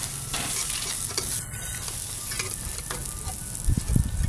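Egg omelette with diced vegetables sizzling in oil in a stainless steel pan, with a metal spatula scraping and clicking against the pan. A few low thumps about four seconds in.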